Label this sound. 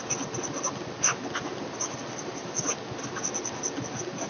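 pencil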